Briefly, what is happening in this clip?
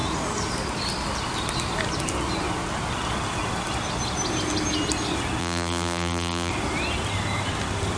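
Evening outdoor ambience.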